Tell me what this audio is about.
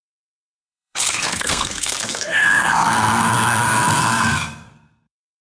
Sound effects > Human sounds and actions
TERRIFYING CREATURE FEEDING
crush, eating, horror